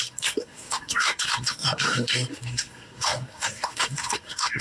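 Close-miked eating: crisp crunching bites of raw cucumber and wet chewing and mouth clicks, an irregular run of sharp ticks.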